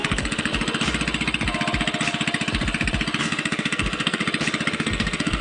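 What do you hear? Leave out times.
Small engine of a motorised wooden outrigger boat running steadily under way, with a fast, even firing beat.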